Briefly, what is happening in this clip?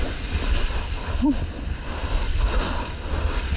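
Whitewater foam rushing and splashing around a surfboard, with wind buffeting the microphone in a low rumble.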